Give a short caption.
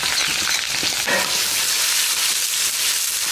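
Sliced red onions sizzling steadily in hot oil in a steel kadai, stirred with a flat metal spatula that scrapes and clicks against the pan.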